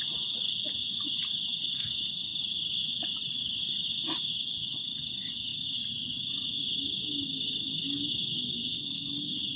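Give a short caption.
Chorus of night insects, crickets among them, with a steady high chirring throughout.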